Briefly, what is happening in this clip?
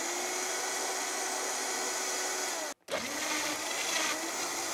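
Vita-Mix blender running at high speed, puréeing chunks of watermelon and honeydew with no added liquid; its motor whine holds at a steady pitch after being turned up from low.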